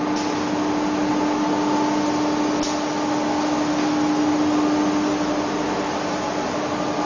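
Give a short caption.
EVA sheet extrusion line running: a steady machine hum with a strong constant low tone over a haze of factory noise, with short high clicks now and then.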